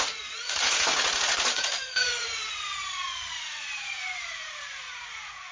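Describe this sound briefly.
Full-auto modified Nerf Stryfe flywheel blaster firing two short bursts, a rapid rattle over the whine of its spun-up flywheel motors.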